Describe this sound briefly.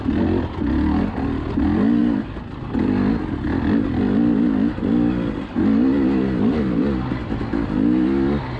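Dirt bike engine starting out quietly.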